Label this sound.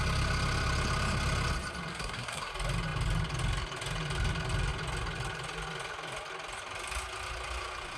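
tractor engine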